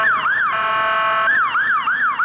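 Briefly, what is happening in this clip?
Fire engine siren responding on an emergency call.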